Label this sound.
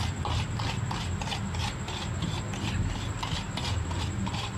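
spoon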